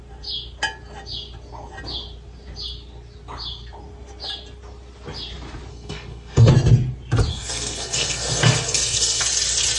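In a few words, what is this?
water tap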